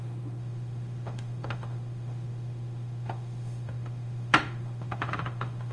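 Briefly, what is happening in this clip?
Irregular plastic clicks, taps and knocks as the parts of a MegaHouse Choco de Coin toy chocolate-coin maker are handled, fitted and pressed together.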